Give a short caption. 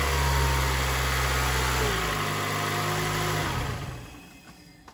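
A 2006 Acura TSX's 2.4-litre i-VTEC DOHC four-cylinder engine, running nice and strong, idling steadily.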